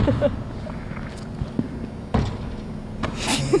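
A basketball bouncing on a gym's hardwood floor: a sharp thump right at the start, then a few scattered, fainter bounces about two seconds in.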